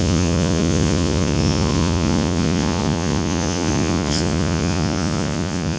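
Steady outdoor background noise, a low rumble under an even hiss, with faint short high notes now and then and a single sharp click about four seconds in.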